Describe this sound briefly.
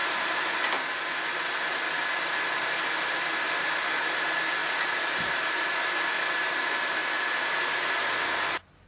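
Milling machine running and cutting into the metal workpiece of a sword pommel clamped in its vise, with the table hand-fed.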